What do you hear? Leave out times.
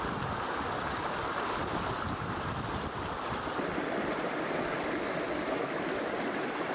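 River water rushing and splashing over boulders in a shallow rocky riffle, a steady rush that shifts in tone at each change of shot.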